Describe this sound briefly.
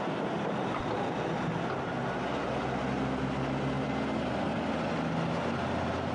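Heavy truck's diesel engine running loudly.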